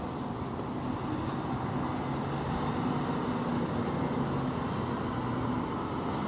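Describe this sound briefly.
A fire engine's diesel engine running as the truck drives through and past, with road and traffic noise.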